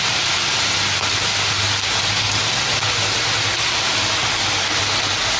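Besan- and rice-flour-coated okra deep-frying in very hot oil: a steady, dense sizzle with a few faint pops.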